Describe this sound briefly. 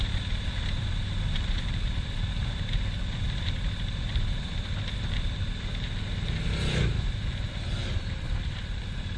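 Cruiser motorcycle's engine running steadily at road speed, heard from the rider's seat over a dense low rumble.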